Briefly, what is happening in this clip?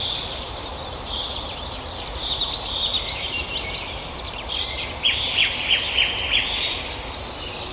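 Wild birds singing over a steady background hiss: a series of rapid trills and warbled phrases, one after another.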